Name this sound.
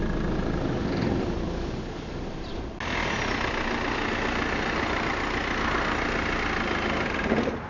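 car engine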